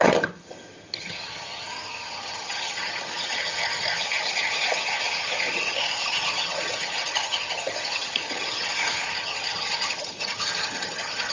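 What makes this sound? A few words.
electric toothbrush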